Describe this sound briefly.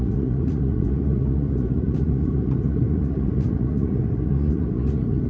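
Steady low roar inside a jet airliner's cabin in flight: engine and airflow noise heard from a window seat beside the wing.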